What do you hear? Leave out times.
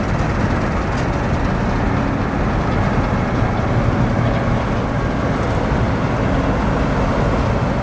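New Holland 8070 combine harvester running steadily while it cuts and threshes rice: a constant diesel engine drone mixed with the whir of the cutter and threshing machinery.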